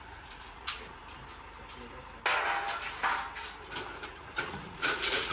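Heavy diesel engine running with a steady low rumble, broken by a sudden loud hissing, rattling burst about two seconds in and another near the end.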